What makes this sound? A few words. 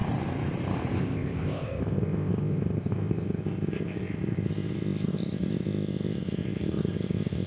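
model airplane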